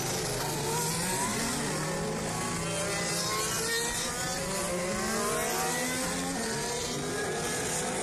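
A line of 2017 Formula 1 cars' turbocharged V6 hybrid engines passing one after another through a slow corner at formation-lap pace. Several engine notes overlap, each rising in pitch as the cars accelerate out of the turn.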